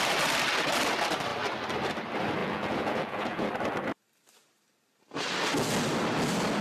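Thunder from close lightning strikes in a thunderstorm, very loud and sustained. It breaks off abruptly about four seconds in for about a second, then resumes at full loudness.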